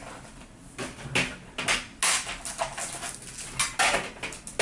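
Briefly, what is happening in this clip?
Plastic shrink-wrap and a card pack wrapper being torn and crinkled by hand.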